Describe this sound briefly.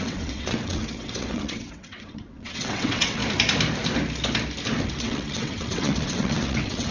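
Homemade magnet-engine bicycle pedal-assist rig running, its chain drive and shafts giving a fast, steady mechanical clatter. The sound drops quieter.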